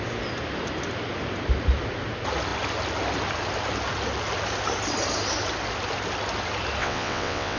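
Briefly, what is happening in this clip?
Floodwater of the high-running Boise River rushing, a steady hiss of moving water.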